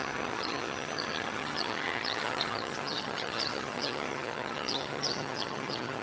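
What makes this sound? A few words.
bird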